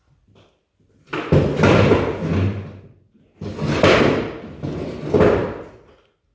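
Loud knocks and scraping of chairs and tables: three sharp bangs, each trailing into a noisy scrape lasting a second or two.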